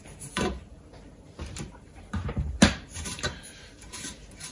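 White plastic pipe coil former handled and laid down on a wooden worktop: a few separate knocks and bumps, the loudest a little over two and a half seconds in.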